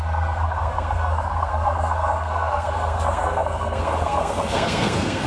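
Indian Railways ALCo diesel locomotive, a WDM-3A type, hauling an express at speed. Its engine rumbles steadily as it approaches. About four seconds in it passes close, and the rush of wheels and coaches takes over.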